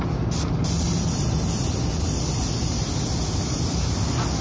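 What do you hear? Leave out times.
Paint spray gun spraying: a steady, unbroken hiss over a low steady hum.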